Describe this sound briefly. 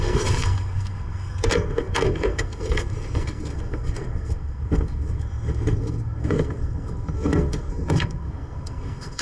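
Scattered metal clicks and clinks of hand tools and parts being handled, some in quick clusters, over a steady low hum; typical of work on a heat pump's contactor and wiring.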